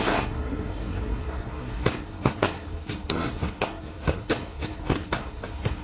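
Football touches: sharp taps and knocks of a ball being kicked and bouncing off paving and a brick wall, starting about two seconds in and coming irregularly several times a second, with footsteps on the paving.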